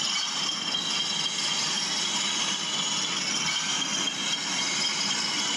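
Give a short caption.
Model train of two class 20 diesel locomotives hauling HAA merry-go-round hopper wagons, running steadily with a diesel engine drone and the rattle of wheels over the track.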